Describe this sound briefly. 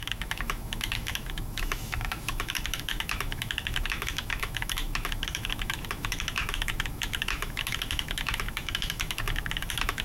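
Fast, continuous typing on a custom 65% mechanical keyboard: Durock switches under double-shot PBT keycaps, in a heavy CNC-machined aluminium KBDfans Tofu65 case with foam inside.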